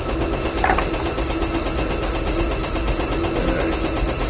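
Steady workshop hum with faint handling of small metal parts as a small screwdriver tightens the cable clamp screw on a compression-release lever; one short sharp tick about a second in.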